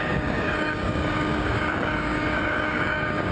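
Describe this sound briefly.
Electric motor and propeller of a Multiplex EasyStar RC glider running steadily under power, heard from a camera on the airframe with air rushing past.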